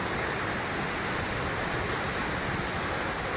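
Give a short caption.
Muddy flash-flood torrent rushing across a wide wash: a loud, steady noise of fast-flowing water.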